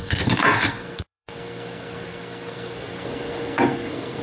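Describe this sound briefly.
Subway train running, heard from inside the carriage.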